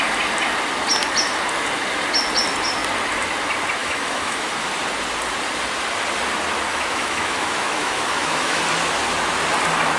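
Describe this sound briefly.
Steady hiss of rain falling, broken by groups of short high chirps from a small bird.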